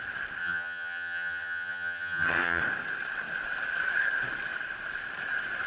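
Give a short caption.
Windsurfing board moving across choppy water: water rushing and splashing against the hull, growing louder as the board picks up speed, over a steady high whine.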